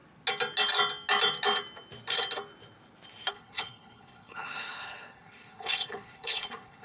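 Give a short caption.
Ratchet wrench clicking in quick runs of strokes with short pauses, tightening the nut on an exhaust hanger bracket.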